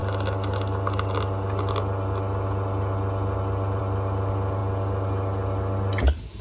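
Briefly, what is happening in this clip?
La Marzocco GS3 espresso machine's pump humming steadily while a shot runs through a bottomless portafilter.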